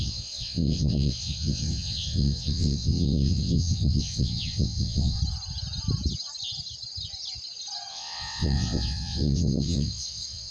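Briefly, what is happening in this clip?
Steady, high-pitched chorus of crickets and other insects, broken by irregular low rumbles of wind buffeting the microphone that come and go.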